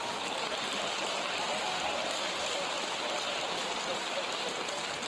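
Theatre audience applauding, a steady wash of clapping that eases slightly near the end.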